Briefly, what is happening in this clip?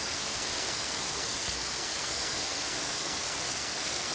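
Steady rain falling, a continuous even hiss with no breaks.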